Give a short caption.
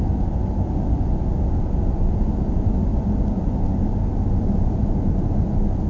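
Car driving: a steady low rumble of road and engine noise with no sudden events.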